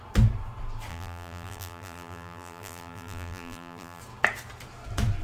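Handling noises: scattered light clicks and taps, with a dull thump about half a second in and another near the end.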